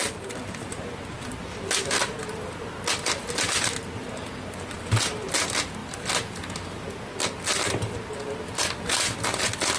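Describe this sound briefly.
QiYi Wushuang 5x5 speedcube being turned fast by hand: quick runs of plastic clicking and clacking as its layers snap round, in irregular bursts with short pauses between.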